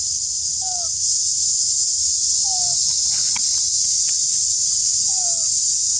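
Steady high-pitched insect chorus droning throughout, with four short falling whistled calls spaced a second or two apart and a few sharp clicks a little after halfway.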